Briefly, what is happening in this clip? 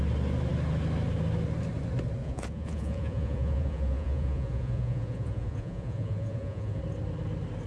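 Diesel engine of a 1979 Kenworth W900A heard from inside the cab while driving. It pulls harder in three stretches and eases off between them.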